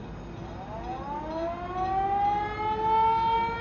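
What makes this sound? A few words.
siren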